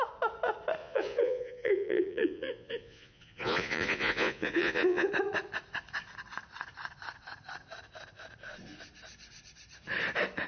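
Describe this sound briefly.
A man laughing in two runs of quick pulses that fall in pitch, with shorter noisy bursts later on.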